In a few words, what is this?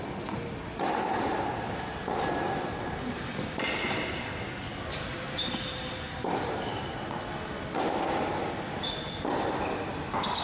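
tennis ball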